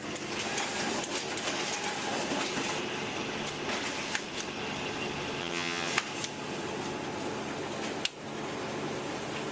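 Large Océ photocopier running a copy job, its feed and transport mechanisms whirring and clattering as paper moves through. It starts abruptly, with a sharp click about six seconds in and a brief dip just after eight seconds.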